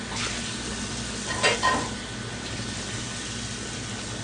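Steady recording hiss from an old camcorder, with two brief faint squeaks from a newborn baby about one and a half seconds in.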